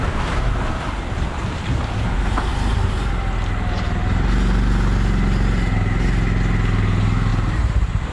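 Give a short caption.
A moving car's road noise, with wind buffeting a microphone held out of the window.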